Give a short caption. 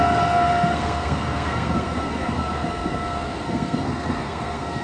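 A train passing on the tracks.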